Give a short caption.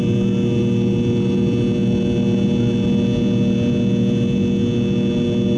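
Rolls-Royce Tay turbofan of a Fokker 70 airliner, heard inside the cabin right beside the rear-mounted engine, running steadily at climb power after takeoff. It is a loud even rush with a deep hum and several steady whining tones that do not change.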